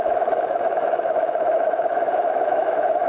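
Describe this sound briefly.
RC car's motor and gears whining steadily as it drives, heard through a camera mounted on the car.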